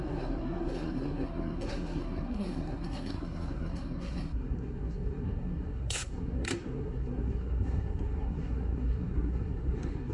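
Steady low drone of the ferry's engines heard inside the ship, with two sharp clicks a little over half a second apart past the middle.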